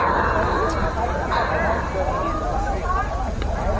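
Distant shouted voices calling out across an open ball field, in short bursts, over a steady low rumble of wind on the microphone.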